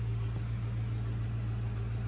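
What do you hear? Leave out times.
The 1966 Oldsmobile Starfire's 425 cubic-inch V8 with four-barrel carburettor idling steadily.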